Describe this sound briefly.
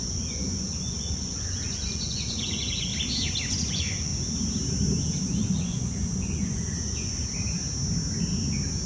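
Outdoor nature ambience: several small birds chirping and calling over a low background rumble.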